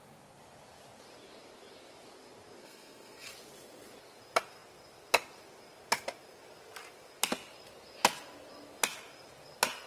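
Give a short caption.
Hatchet chopping.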